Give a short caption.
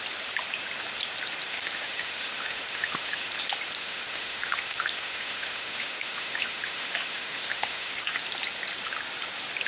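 Steady rain falling on wet grass and a puddle: an even hiss dotted throughout with many small, sharp drop taps.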